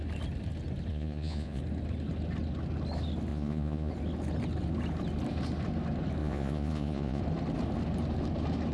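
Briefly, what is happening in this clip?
WDM3A diesel locomotive running with a passenger train, a steady low engine drone and rolling noise that grows louder as the train draws near and its coaches pass.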